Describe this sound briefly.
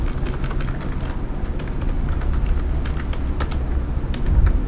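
Computer keyboard being typed on: a quick, irregular run of key clicks, over a steady low hum.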